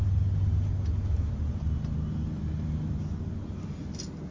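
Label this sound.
bandsaw blade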